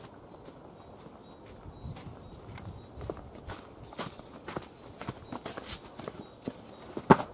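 Footsteps coming closer along a garden path, faint at first and getting louder, with a sharper knock near the end.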